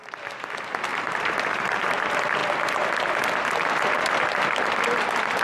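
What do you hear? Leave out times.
Audience applauding.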